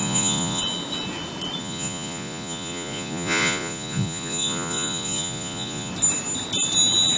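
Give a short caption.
Small metal tube wind chime held up by hand and swinging, its tubes struck over and over and ringing with high, clear, overlapping tones.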